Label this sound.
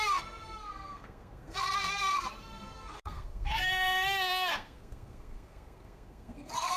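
goat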